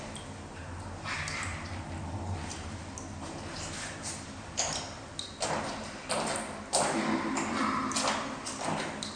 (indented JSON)
{
  "title": "Père-Lachaise, Paris, France - Crematorium Cistern - Père Lachaise Cemetery",
  "date": "2016-09-23 16:30:00",
  "description": "Recorded with a pair of DPA 4060s and a Marantz PMD661.",
  "latitude": "48.86",
  "longitude": "2.40",
  "altitude": "96",
  "timezone": "Europe/Paris"
}